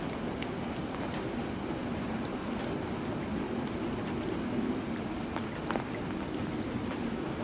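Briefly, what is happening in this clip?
Steady rain falling on wet tarmac, with scattered sharp drips and taps.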